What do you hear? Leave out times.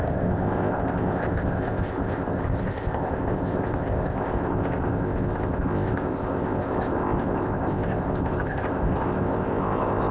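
Steady wind rumble on a moving microphone, with a few faint ticks and rattles over it.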